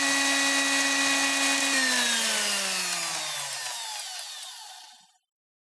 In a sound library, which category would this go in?
Sound effects > Objects / House appliances